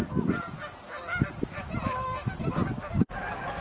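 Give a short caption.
Canada geese honking in flight.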